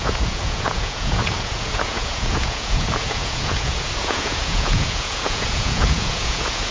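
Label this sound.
footsteps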